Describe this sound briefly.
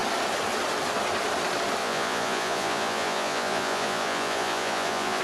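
Kubota ER470 four-row combine harvester running steadily under load while cutting and threshing rice.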